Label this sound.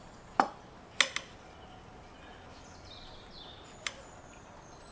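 pouring liquid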